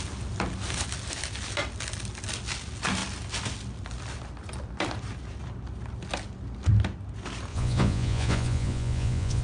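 Clear plastic wrap being torn off a reel of coaxial cable and crumpled, in faint scattered crinkles and crackles, with one soft thump about seven seconds in.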